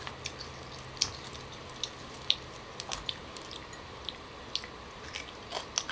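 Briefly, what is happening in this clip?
A person chewing young green tamarind pods.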